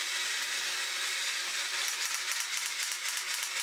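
A battery-operated 1960s Japanese tin Fighting Robot toy running: its small electric motor and gear train whir with a steady, fast rattle of gears as it walks, the clicking growing denser about halfway through. The motor had been stuck from long disuse and is now running on its own.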